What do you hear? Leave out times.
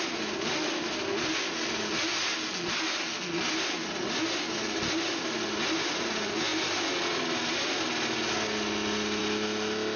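1968 Honda RA301's RA301E V12 racing engine being warmed up: the throttle is blipped over and over so the revs rise and fall quickly.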